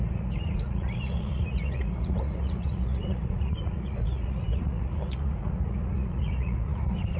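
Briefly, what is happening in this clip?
Many birds chirping and singing across the water, short high calls and sweeps over a steady low rumble.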